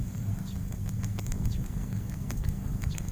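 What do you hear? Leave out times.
Outdoor ambience by the water: a steady low rumble with many scattered short clicks and faint, quick falling chirps throughout.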